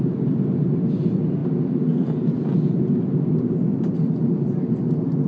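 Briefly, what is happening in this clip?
Steady rushing noise of an airliner in flight heard inside the passenger cabin: engine and airflow noise, deep and even, with no change in level.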